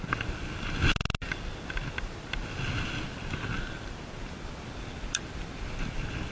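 Baitcasting reel being cranked to bring in a buzzbait, whirring in two spells, with one sharp click a little past five seconds.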